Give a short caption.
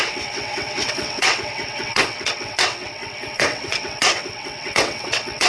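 Hammer blows on a red-hot chainsaw bar laid on a steel post anvil: the blade is being forged into a knife.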